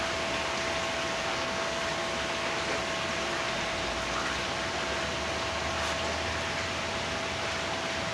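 Steady, even hiss with a thin, constant high tone running through it.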